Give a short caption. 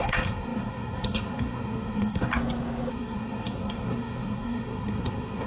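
Computer keyboard keys and mouse clicks tapping irregularly.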